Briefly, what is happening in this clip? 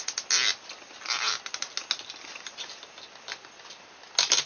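Nylon cable ties pulled tight through their locking heads: short ratcheting zips at irregular intervals, with light handling noise between them.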